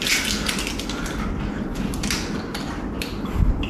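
Plastic water bottle crackling and clicking in the hands as its screw cap is twisted open, in an irregular run of small crackles.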